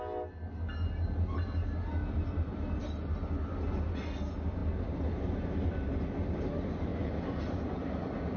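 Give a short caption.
Freight locomotive horn sounding the grade-crossing signal, two long blasts, a short one and a final long one, over the steady ringing of a crossing bell. After the last blast the locomotives pass, with engine rumble and wheels clacking over the rails.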